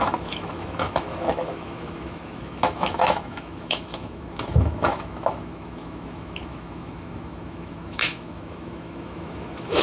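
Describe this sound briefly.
Snow crab leg shells being cracked and snapped apart by hand, with scattered sharp cracks and crunches that come irregularly, along with chewing.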